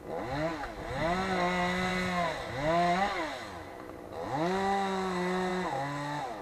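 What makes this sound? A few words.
chainsaw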